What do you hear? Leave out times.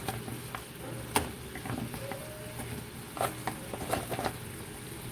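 Fried chicken pieces simmering in a soy, vinegar and honey sauce in a nonstick frying pan: a steady bubbling sizzle with scattered small pops.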